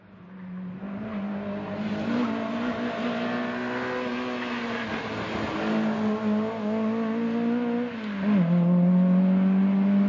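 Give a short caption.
Rally cars driven hard on a tarmac stage, one after another. Each engine revs up through the gears, with the pitch dropping at each gear change and quick up-and-down revs while slowing for a bend.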